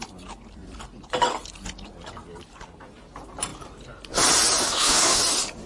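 Jang-kalguksu noodles being slurped: a loud, hissing slurp of about a second and a half, starting past the middle, over a background of faint clicks.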